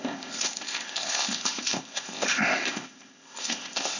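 Scissors cutting and scraping through packing tape on a cardboard box, with irregular snips and the rustle of the cardboard being handled.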